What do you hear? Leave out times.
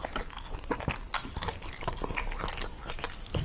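Close-miked eating of stir-fried instant noodles with squid and shrimp: chewing and biting, an uneven run of many small sharp mouth clicks with no pause.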